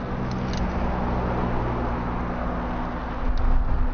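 Street traffic heard from a moving bicycle: a steady engine hum from a nearby vehicle under a continuous rushing noise, with a few light clicks and a low rumble about three and a half seconds in.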